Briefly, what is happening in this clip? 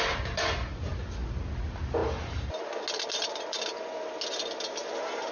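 Panels of a heavy 304 stainless-steel catalytic converter shield clanking against each other as they are handled and laid out.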